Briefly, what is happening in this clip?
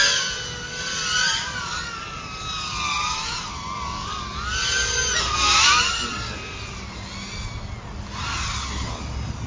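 Small FPV racing quadcopter's brushless motors whining, the pitch sweeping up and down with each punch and chop of throttle.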